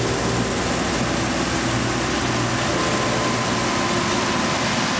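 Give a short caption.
Deutz-Fahr 6090 HTS combine harvester running steadily while harvesting barley: the engine and threshing machinery make a constant drone under a hiss.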